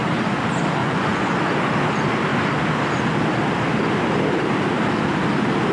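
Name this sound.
aircraft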